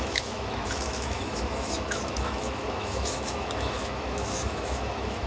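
Chewing a mouthful of crisp-crusted beef huoshao flatbread: irregular crunching with wet, squishy mouth sounds.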